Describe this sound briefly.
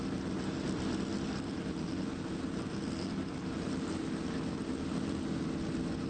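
Several historic racing car engines running steadily as the cars roll slowly in a queue, a continuous low engine note.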